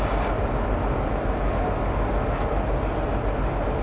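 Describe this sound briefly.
Heavy truck running, a steady drone of engine and road noise.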